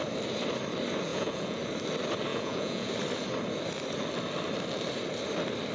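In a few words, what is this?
gas torch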